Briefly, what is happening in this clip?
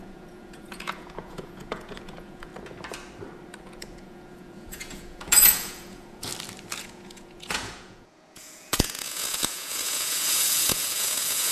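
Aluminum MIG welding with a spool gun on a YesWelder Firstess DP200: after some handling clicks and a short loud burst.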